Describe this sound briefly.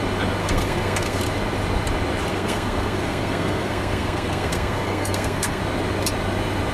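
Steady flight-deck noise of a Boeing 747-400F on the ground after landing: a constant low hum and even hiss from the running engines and air-conditioning, with scattered small clicks.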